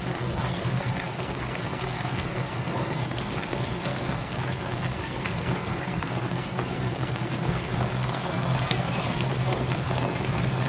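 Pork steak simmering in soy sauce in a frying pan, bubbling steadily, with a low steady hum underneath.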